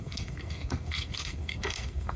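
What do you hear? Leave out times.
A domestic cat eating dry kibble: faint, irregular crunching and chewing as it bites and crunches the pellets, with a few sharper crunches.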